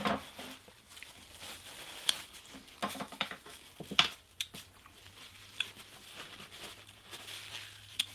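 Close-up chewing of a cheeseburger, with scattered sharp mouth clicks and smacks, over a faint steady low hum.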